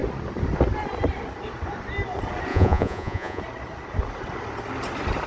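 Wind buffeting the phone's microphone over outdoor street and vehicle noise, with faint distant voices and a few sharp knocks.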